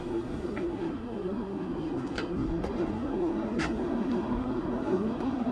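Sungold Power SP6548 48 V all-in-one solar inverter humming steadily as it powers up, with a few sharp clicks.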